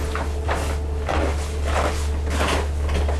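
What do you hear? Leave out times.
A person moving about a derelict room: irregular knocks, creaks and scuffs of footsteps and handled wooden fittings, over a steady low rumble.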